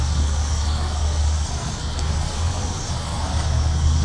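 Insects trilling in the background, a steady high shrill that dips about once a second, over a low steady rumble.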